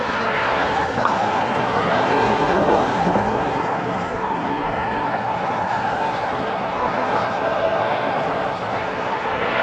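Steady engine drone with a faint whine that slowly falls in pitch, and one sharp click about a second in.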